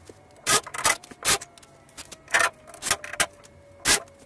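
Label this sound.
drill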